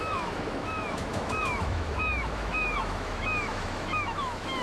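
Rushing river water, with a bird repeating short downward-sliding whistled calls about twice a second over it.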